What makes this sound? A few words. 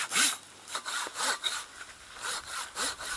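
hand saw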